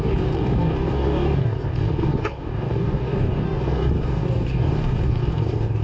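Motorcycle engine running as the bike rides at low speed, easing off briefly about one and a half seconds in and then pulling again.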